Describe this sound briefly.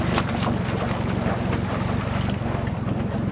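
A motorboat's engine running steadily as the boat travels along a canal.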